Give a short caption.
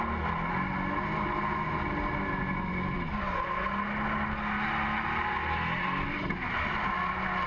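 Drift car's engine revving up and down again and again under load, with tyres screeching as it slides sideways.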